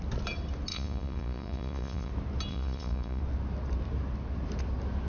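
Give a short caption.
Steady low rumble of city street traffic.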